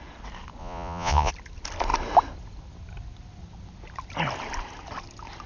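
Hooked flathead catfish splashing and thrashing in shallow water at the shoreline as it is landed, heard as a few short splashes and sloshes, loudest about one and a half to two and a half seconds in, with another near the end.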